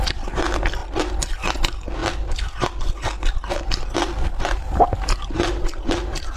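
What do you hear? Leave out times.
A person biting and chewing a thin sheet of frozen ice: a dense, almost unbroken stream of sharp crunches and cracks as the ice breaks between the teeth.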